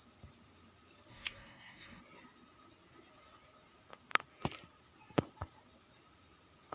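Steady high-pitched trilling of insects, a cricket-like chorus. A few faint sharp clicks fall in the second half.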